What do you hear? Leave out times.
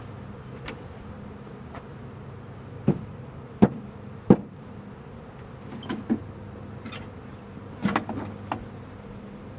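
A swarm of honey bees buzzing steadily as they fly around the hive and find their way in at the entrance.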